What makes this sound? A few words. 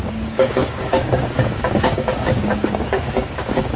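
chicken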